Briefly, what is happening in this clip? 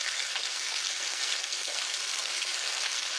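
Shielded metal arc (stick) welding with a 1/8-inch 7018 electrode on reverse polarity at 140–160 amps: the arc sizzles and crackles steadily as the bead is laid.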